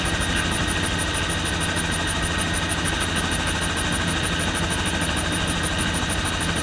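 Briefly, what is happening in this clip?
Bell helicopter's engine and main rotor running steadily, heard from inside the cockpit, a constant mechanical drone with a steady whine over a low rumble.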